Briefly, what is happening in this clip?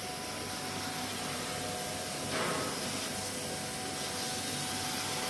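1500 W fiber laser cutting machine cutting 2 mm mild steel with compressed air as the assist gas: a steady hiss of the air jet at the cutting head.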